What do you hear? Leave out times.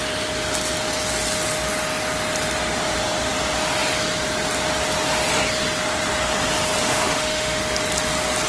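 Vacuum cleaner running continuously through a narrow nozzle on carpet: a steady motor whine under rushing air hiss. The hiss swells now and then as the nozzle is pushed through the pile and pulls up cereal and crumbs, with a few brief rattles of debris going up the nozzle.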